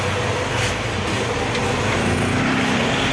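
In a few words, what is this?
vehicle engine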